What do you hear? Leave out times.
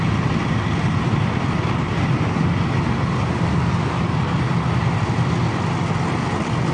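Steady engine noise from a column of tracked armoured vehicles driving along a road toward the listener.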